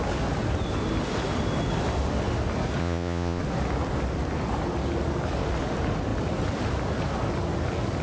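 Herrenknecht tunnel boring machine's cutterhead grinding through the last rock at the breakthrough: a steady, dense rumble.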